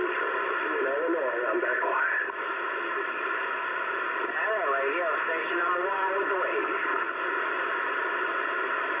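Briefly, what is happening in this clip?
Uniden CB radio's speaker playing garbled, unintelligible voices from other stations, with several steady whistling tones and static over them, as heard from long-distance stations on the CB band.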